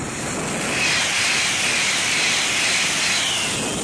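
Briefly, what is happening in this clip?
Wind buffeting the microphone throughout.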